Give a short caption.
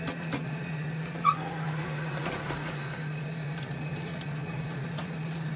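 Steady machine hum in a metal-turning workshop, with scattered sharp metallic clicks and taps as a lathe's three-jaw chuck is tightened on a brake caliper pin with a chuck key.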